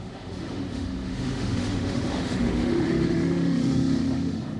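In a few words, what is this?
vehicle engine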